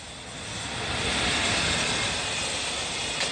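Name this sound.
freight train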